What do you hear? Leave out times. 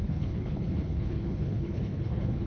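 Airliner cabin noise on final approach: a steady low rumble of engines and rushing air.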